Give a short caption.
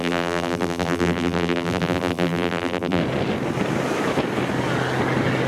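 Strong wind buffeting the microphone, with the faint, steady drone of an Extra 300 aerobatic plane's propeller engine underneath.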